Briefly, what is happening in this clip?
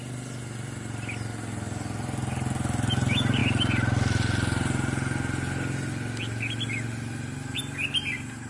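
Red-whiskered bulbul singing in short, bright chirping phrases that come in bursts.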